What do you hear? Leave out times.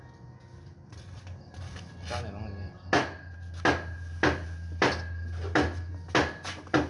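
Cleaver chopping roast pork on a chopping block.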